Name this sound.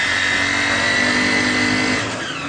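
vehicle engine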